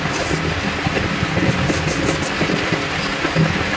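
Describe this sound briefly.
Pencil strokes scratching across drawing paper.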